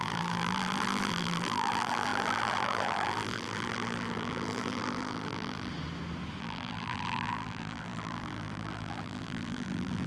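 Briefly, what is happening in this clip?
Ford Focus RS Mk1's turbocharged 2.0-litre four-cylinder revving hard, its pitch repeatedly climbing and dropping through gear changes and lifts as the car is driven at the limit, with tyres squealing through the corners.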